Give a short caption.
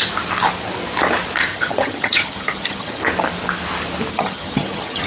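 Close-up eating sounds of a person chewing and smacking on soft, soy-braised salmon head, with many small wet clicks.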